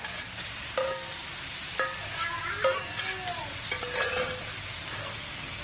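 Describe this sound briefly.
Beef and sliced carrots sizzling in a hot metal wok while a metal spatula stirs them. The spatula makes frequent irregular clacks and scrapes against the pan over a steady frying hiss.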